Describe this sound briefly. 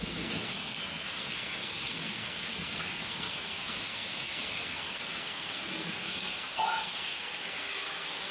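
Steady rain falling on a paved courtyard and wet ground, an even hiss.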